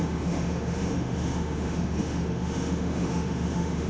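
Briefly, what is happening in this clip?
KiHa 40 diesel railcar under way, heard from inside the car: steady diesel engine and running noise.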